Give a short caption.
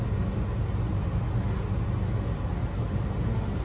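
A steady low machine hum, with a few faint snips of grooming scissors trimming the dog's face.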